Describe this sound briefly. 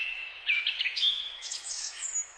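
Birdsong.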